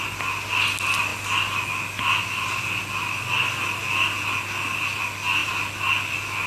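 A steady background chorus of animal calls, pulsing about twice a second, with one sharp click about a second in from handling the welder's cable connectors.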